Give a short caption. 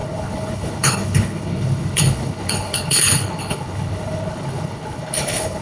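Metal forks clinking and scraping against a small ceramic bowl and a plate as Florentines are dipped in melted chocolate and lifted out: a scatter of short, light clinks.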